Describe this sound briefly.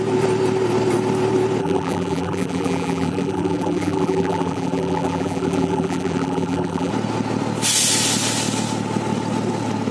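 Heavy truck engine idling and creeping in a queue, a steady drone.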